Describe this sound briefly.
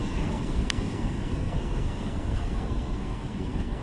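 Wind buffeting the microphone: a steady, uneven low rumble.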